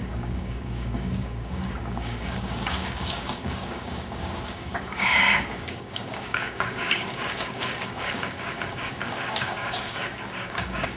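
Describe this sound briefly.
Three-week-old border collie puppies suckling at their mother: soft wet smacking and many small clicks.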